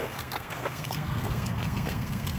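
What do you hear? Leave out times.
Water splashing and sloshing with many small sharp splashes as a long-haired Weimaraner paddles through shallow, weedy water, over a steady low rumble.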